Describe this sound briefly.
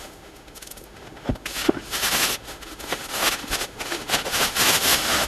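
Cloth rustling and handling noises in irregular bursts as a fabric cover is pulled off a rear axle.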